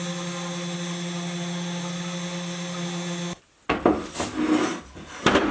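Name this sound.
CNC mill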